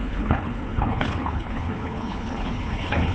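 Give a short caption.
Steady low rumble of a bicycle rolling along a street.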